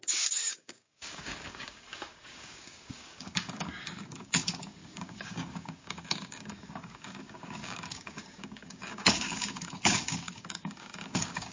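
A cordless drill/driver whirs briefly in the first second as it works a switch's terminal screw. After that come faint clicks, light rattles and scrapes as the metal-strapped wall switch and its wires are handled.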